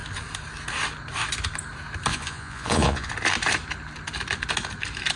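Knives and plastic blister packaging handled on a cutting mat: light scrapes and small clicks, with one louder knock about three seconds in.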